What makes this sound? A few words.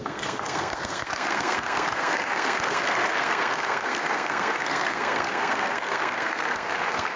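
applause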